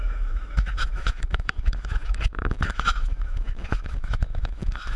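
Longboard rolling fast downhill on pavement, heard up close: a steady low rumble of wheels on the road, with frequent sharp clicks and knocks as the board and camera rig vibrate.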